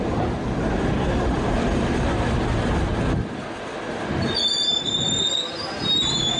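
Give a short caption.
New York City R68A subway train pulling into a station, its wheels and motors rumbling with some clickety-clack over the rail joints.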